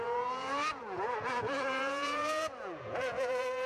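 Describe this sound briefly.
Honda 1.5-litre twin-turbo V6 of a 1988 McLaren MP4/4 Formula One car accelerating hard through the gears.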